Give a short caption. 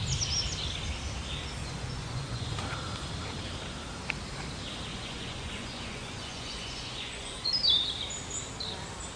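Outdoor woodland ambience: many short small-bird chirps and calls come and go, with a few louder ones, over a steady low rumble.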